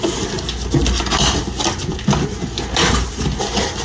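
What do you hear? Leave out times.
A cardboard box being opened by hand: flaps and packing tape pulled and scraped, with rustling and a few sharp snaps of cardboard.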